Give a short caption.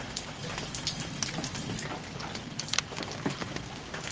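Rain dripping: an irregular patter of drops ticking onto nearby surfaces, over a faint low steady hum.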